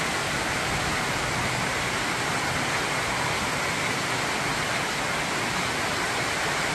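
Heavy tropical rain pouring down onto a corrugated metal roof, a dense, even hiss that holds steady throughout.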